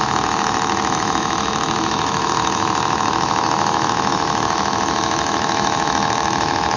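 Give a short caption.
Märklin 3468 H0 model diesel locomotive running on track: its electric motor whirs steadily with the rumble of wheels on the rails.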